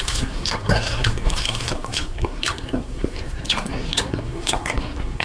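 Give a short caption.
Close-miked sounds of a person eating chicken curry and rice by hand: wet chewing and biting into chicken, heard as a quick, irregular run of small clicks and smacks, with squishing of curry-soaked rice in the fingers.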